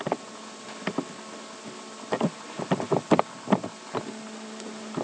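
Computer keyboard being typed on: irregular key clicks, some in quick clusters, over a faint steady electrical hum.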